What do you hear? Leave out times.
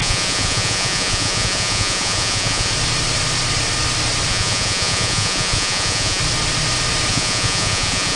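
Steady background hiss with a low hum and a couple of faint, thin whines. It is unchanging room noise picked up by the recording microphone, with no distinct events.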